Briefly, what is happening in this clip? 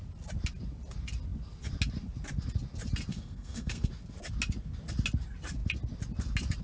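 Hand tool scraping against drywall at a wall-to-ceiling corner: irregular sharp clicks and scrapes over a low rumble of handling noise.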